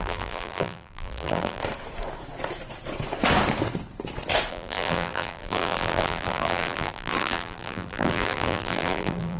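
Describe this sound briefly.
Plastic bag crinkling and rustling as it is handled and packed: a run of irregular crackles.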